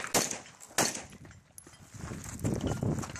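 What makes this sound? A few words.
gunshot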